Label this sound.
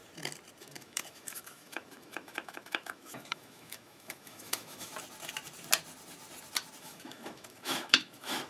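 bandsaw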